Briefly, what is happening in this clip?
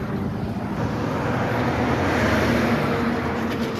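Street traffic: trucks and cars driving past, with the drone of diesel engines over tyre noise. The engine sound changes abruptly a few times.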